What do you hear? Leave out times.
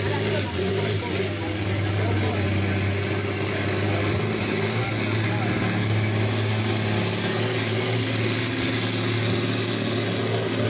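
Diesel engine of a John Deere farm tractor running hard under load while pulling a weight-transfer sled.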